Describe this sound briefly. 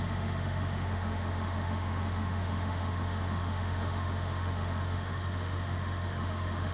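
Diesel engine of a CAT TH460B telehandler running steadily.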